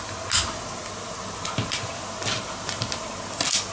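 Plastic Lego bricks clicking as a small piece is pressed onto a model: one sharp click about half a second in, a few faint clicks of handling, and another clear click near the end.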